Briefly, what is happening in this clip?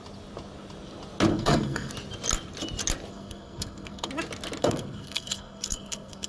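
Hand pop-rivet gun squeezed on a sheet-metal roof patch: a series of sharp metallic clicks and snaps, with tools clinking on the corrugated sheet.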